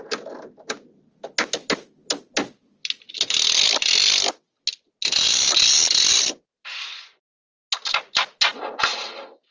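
Small magnetic balls snapping onto a wall of magnetic balls with sharp clicks. Twice near the middle, for about a second each time, a strip of balls being pressed along the top row makes a dense clattering, the loudest sound here. More scattered clicks follow near the end.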